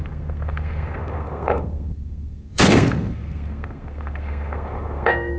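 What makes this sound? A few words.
rifle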